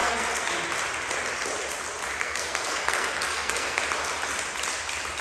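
Applause: a group of children clapping their hands, steady and fading a little toward the end.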